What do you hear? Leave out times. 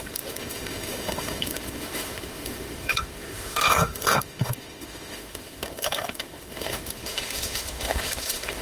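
Clinks and clanks of a metal cooking pot and its lid.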